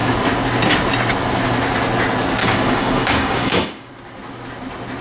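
A takeout food box set into a microwave oven with a few light knocks over a steady low hum, then the microwave door shut with a sharp bang about three and a half seconds in, after which it goes much quieter.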